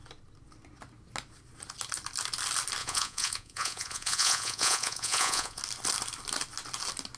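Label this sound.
card packaging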